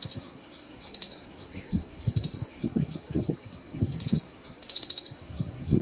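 Squirrel chattering: about five short, high, rapid-fire bursts spaced roughly a second apart. A faint regular ticking, about four a second, and scattered low thuds run underneath.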